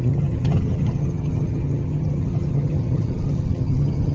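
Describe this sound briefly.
Low rumble of a car's engine and tyres heard from inside the cabin while driving slowly.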